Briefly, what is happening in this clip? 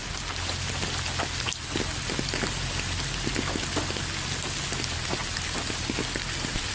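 Waterfall: a steady hiss of falling water peppered with many small splashes and drips.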